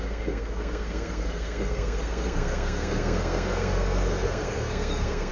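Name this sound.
truck engine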